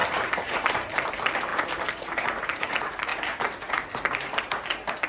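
Applause: a group of people clapping steadily, many quick hand claps at once.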